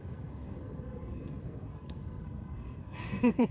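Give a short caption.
Steady low background rumble on a golf green, with a few faint ticks.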